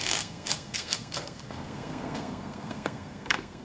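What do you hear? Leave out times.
Metal hand tools clicking and clinking on bicycle stem and headset parts.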